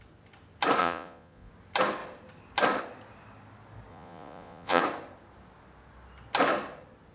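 1973 MG Midget's starter motor bumped five times in short bursts, each turning the engine over for a fraction of a second with the spark plugs out. He is inching the engine toward top dead center on number one cylinder.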